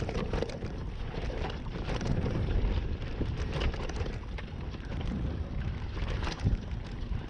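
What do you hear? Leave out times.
Mountain bike riding fast down a dirt trail: the tyres rumble over the ground, and the bike rattles and clicks over the bumps throughout.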